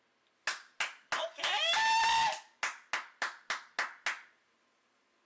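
A person clapping hands excitedly about a dozen times, roughly three claps a second, with a loud held vocal shout in the middle of the clapping.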